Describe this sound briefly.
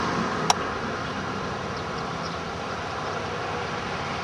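A road vehicle passing by.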